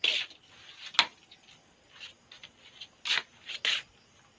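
A handful of short rubbing scrapes. The loudest is a sharp click a little over half a second in.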